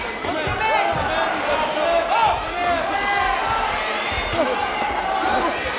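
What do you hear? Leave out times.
Spectators and corners shouting over each other during a kickboxing bout, with dull thuds of kicks and punches landing scattered through it.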